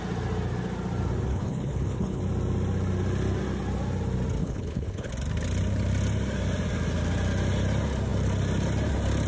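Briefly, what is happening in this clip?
Engines of modified off-road riding lawnmowers running steadily, their pitch rising and falling as the throttle is worked while the machines crawl over rocks.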